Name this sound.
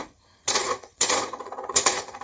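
toy game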